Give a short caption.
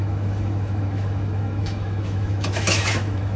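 Steady low hum of kitchen equipment, with a few light knocks and clatters of handling on a steel counter.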